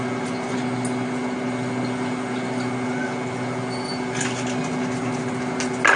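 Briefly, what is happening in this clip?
Kitchen work sounds: scattered knocks and clinks of dishes and utensils on the counter.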